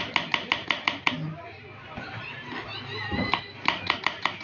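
Knife chopping shallots on a chopping board: quick, even taps about seven a second. The taps pause for about two seconds in the middle, then start again.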